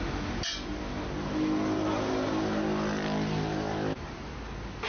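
A motor or engine running with a steady pitched hum. It starts abruptly less than a second in and cuts off just as abruptly about four seconds in.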